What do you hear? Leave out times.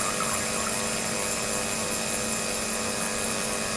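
Ultrasonic system (72 kHz, 300 W) running in a water-filled plastic resin container: a steady hiss of cavitating water with many fixed tones from low to high.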